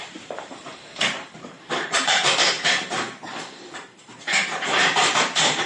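Hands rustling and scraping an oven's thermostat sensor and its insulation while working the sensor out of a tight spot, in irregular bursts with a sharp click about a second in.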